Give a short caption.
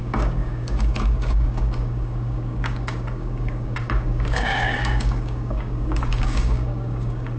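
Irregular plastic clicks and taps from a Corsair Strafe RGB mechanical keyboard with Cherry MX Silent switches, as a replacement spacebar keycap is worked onto its switch stem and side pegs.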